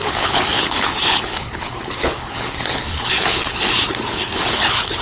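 Bubble-wrap packaging rustling and crinkling in uneven patches as a fabric bag is handled and pulled out of it, with one sharp tap about two seconds in.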